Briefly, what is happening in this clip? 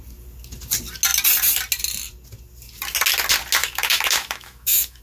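Crumpled plastic wrap crinkling in several short bursts as it is pressed into and lifted off wet spray paint.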